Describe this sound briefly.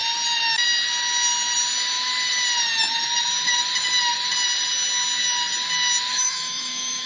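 Cordless drill boring a hole through a wooden gear blank in two loud bursts.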